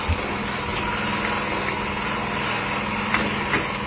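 Steady hum of workshop machinery with an even low drone. A soft thump comes about a third of a second in, and a couple of faint light clicks come near the end.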